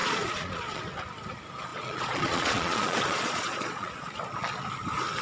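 Small lake waves washing and splashing against a shore strewn with driftwood and bamboo, swelling about halfway through and then easing.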